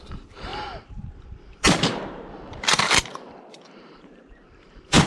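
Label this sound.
shotgun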